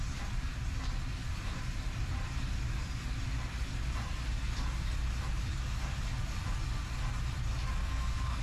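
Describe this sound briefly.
Bicycle on an indoor trainer being pedaled steadily at about 99 rpm, giving a constant low rumble.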